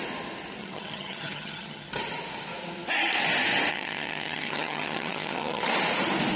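Badminton rackets striking a shuttlecock four times in a rally, sharp cracks about one to one and a half seconds apart. Each hit rings out in the echo of a large hall.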